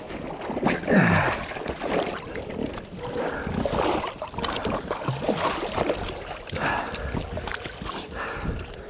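A dog splashing and running through shallow muddy swamp water, heard close up from a camera worn on the dog, with rustling and bumping and a few short sliding animal cries.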